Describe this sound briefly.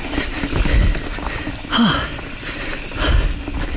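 Nukeproof Scout 275 hardtail mountain bike ridden fast downhill on a loose dirt trail: a steady rush of wind and tyre noise, with the frame and chain rattling and knocking over rough ground.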